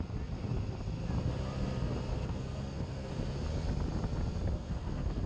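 Long-tail boat's engine running steadily at speed, with rushing water and wind buffeting the microphone.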